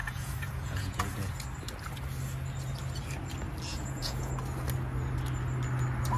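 Light clicks and taps of people eating and handling dishes, over a steady low rumble, with a couple of short squeaky chirps near the end.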